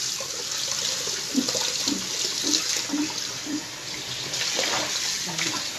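Kitchen tap running steadily, its stream splashing into a stainless steel bowl of parboiled beef chunks being rinsed by hand in the sink to wash off the scum.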